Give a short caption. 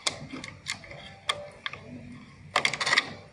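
Irregular clicks and taps of cable connectors and wires being handled and pushed onto a TV's main circuit board in a metal chassis.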